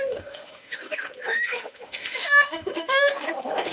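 Chickens clucking and giving short high-pitched calls inside a wire-mesh cage, with a few light metallic clicks from the cage door's latch being opened.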